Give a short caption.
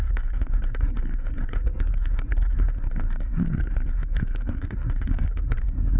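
A bicycle rolling along rough, cracked and patched asphalt, heard through a bike-mounted camera: steady wind rush on the microphone and tyre noise, with many small rattles and ticks as the bike jolts over the broken surface.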